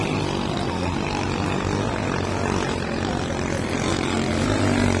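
Engines of racing bangkas (motorised outrigger boats) running with a steady drone that grows slightly louder near the end.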